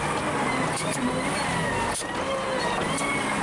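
Volvo BM 4300 wheel loader's diesel engine working as the bucket pushes and levels dirt, its pitch rising and falling every second or so, with a few sharp clicks. The sound is sped up with the fast-motion footage.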